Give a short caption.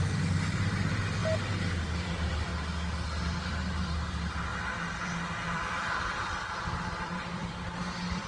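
Fire engine's diesel engine running as the truck pulls away and drives off down the road.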